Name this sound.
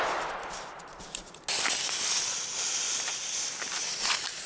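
fireworks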